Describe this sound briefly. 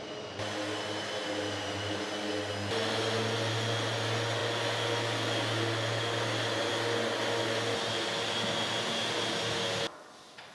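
A steady mechanical whirring drone with a low hum.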